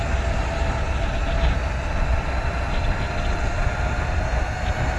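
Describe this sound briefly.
Harley-Davidson LiveWire electric motorcycle under way.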